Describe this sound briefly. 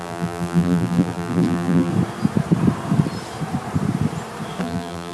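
Honey bees buzzing around a frame held over an open hive, single bees passing close in uneven swells of hum. One sharp click sounds late on.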